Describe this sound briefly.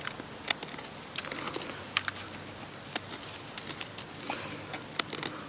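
Morakniv 2000 stainless-steel knife shaving a wooden stick to a point: a string of short, irregular scraping cuts and small snaps of wood.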